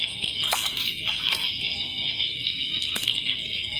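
Steady high-pitched chorus of night insects, an unbroken trill, with a few faint rustles and clicks beneath it.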